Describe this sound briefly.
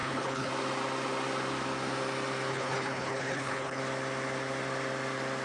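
Black & Decker electric lawnmower's brushed motor, with its cover off, running steadily at speed: a steady hum and whir. Its brushes and commutator have been freshly cleaned, and the brushes are sparking in a normal fashion.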